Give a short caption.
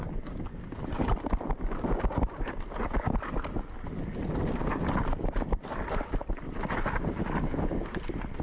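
Mountain bike riding fast down a dry dirt trail: tyres rolling over dirt and stones, with frequent knocks and rattles from the bike over bumps, and wind buffeting the microphone.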